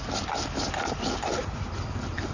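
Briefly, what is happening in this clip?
Dried red chillies and garlic cloves being crushed and ground with a hand-held stone on a sil-nora, the flat Bengali grinding stone: irregular knocks and gritty scraping of stone on stone.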